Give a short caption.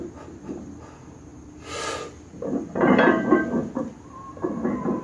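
A man's heavy breathing and strained grunts under a very heavy barbell back squat.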